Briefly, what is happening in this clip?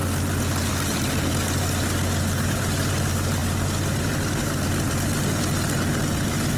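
Rolls-Royce Griffon V12 engine of a Supermarine Spitfire FR Mk.XVIIIe catching on start-up and running with its five-bladed propeller turning.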